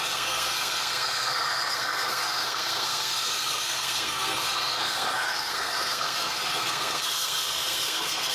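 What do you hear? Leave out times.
Large oxy-propane torch flame running with a steady, loud hiss, heating a copper boiler firebox backplate for silver soldering.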